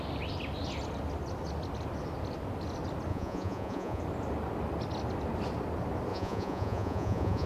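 Outdoor background ambience: a steady hiss with faint, short high chirps of small birds scattered through it.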